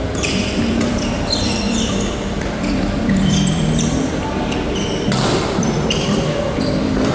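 Badminton doubles rally: rackets striking the shuttlecock with sharp cracks every second or so, the loudest about five and a half seconds in, and court shoes squeaking on the floor between shots.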